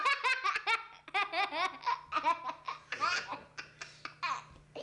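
A little girl laughing in a run of high-pitched bursts, loudest in the first second.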